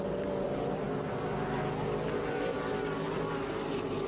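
Several race car engines running at once, their pitches shifting slightly as they go.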